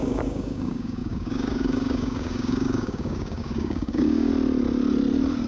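Motocross dirt bike engine running under throttle on a rough trail, heard close up from the rider's own bike. The engine note rises and falls with the throttle, revving higher and louder about three and a half seconds in, then easing off near the end.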